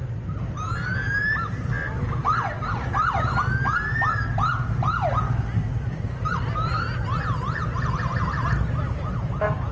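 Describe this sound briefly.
Police sirens sounding in fast repeated yelp sweeps.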